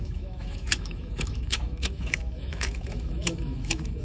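Plastic clothes hangers clicking against a metal clothing rack as shirts are pushed along it one at a time: a sharp click roughly every half second, at an uneven pace.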